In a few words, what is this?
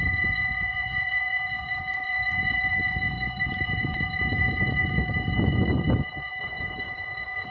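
crossing bell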